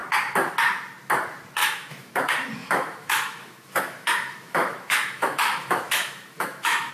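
Table tennis rally: the ball clicking sharply off the paddles and the table in a quick, steady back-and-forth, about three hits a second, with no break in the rally.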